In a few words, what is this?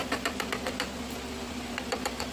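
hammer and chisel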